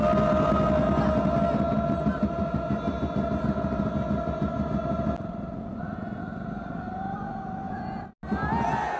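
Loud football supporters' stand noise with a steady, siren-like held tone over it. The tone gets quieter about four and a half seconds in, rises a little, breaks off briefly near the end, then gives way to quick sliding tones.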